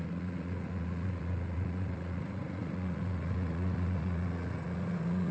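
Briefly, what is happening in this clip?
Riding lawn tractor's engine running steadily under load with its mower deck cutting tall, thick grass, the engine note shifting slightly in pitch and loudness.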